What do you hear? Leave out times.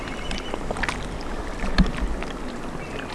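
Small waves lapping, with frequent light splashes and clicks of water.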